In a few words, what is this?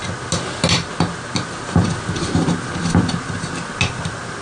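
screwdriver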